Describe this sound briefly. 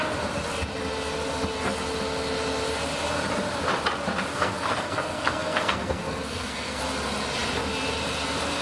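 A Caterpillar 320C hydraulic excavator working: its diesel engine runs steadily under load, its pitch rising and falling as the hydraulics work.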